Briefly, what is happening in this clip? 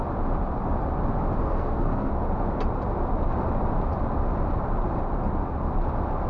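Scania coach cruising on a highway, heard from the driver's cab: a steady diesel engine drone mixed with tyre and road noise, heaviest in the low end.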